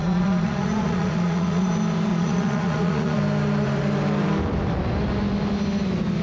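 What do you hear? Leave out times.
Drone's electric motors and propellers whining steadily.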